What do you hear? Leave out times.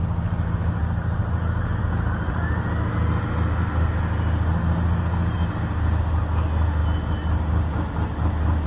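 A heavy engine running steadily at low speed, a deep even drone that holds throughout.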